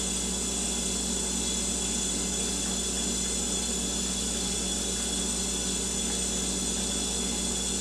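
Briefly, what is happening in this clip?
Old Frigidaire refrigerator, over 20 years old, running, its cooling coils giving a weird steady noise that sounds like running water: a low hum with a hiss and a couple of high steady tones over it.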